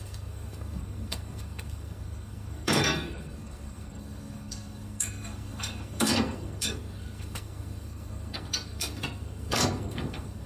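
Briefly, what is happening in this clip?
Steel door frame clanking and clinking against the car body's sheet metal as it is fitted into the door opening: a handful of sharp metal knocks.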